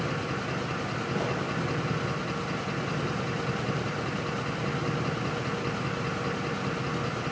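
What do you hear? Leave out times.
Ford 5.4-litre V8 idling steadily on starved fuel, with fuel rail pressure down around 9 psi because of a faulty fuel pump driver module, running on the edge of stalling.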